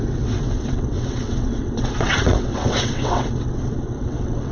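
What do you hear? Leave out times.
Deco mesh rustling and crinkling a few times as it is handled, over a steady background hum.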